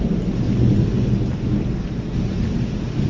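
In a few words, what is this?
thunder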